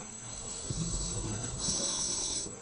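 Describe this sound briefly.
Scuba diver's regulator breathing underwater.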